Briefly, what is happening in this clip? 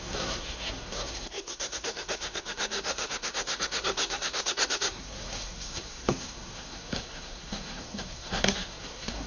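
Hand chisel paring thin shavings off a Swiss stone pine (cembra) wing blank in repeated scraping strokes.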